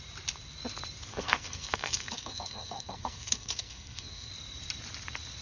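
Buff Orpington chickens clucking softly, with a quick run of short low clucks about two seconds in and scattered faint clicks.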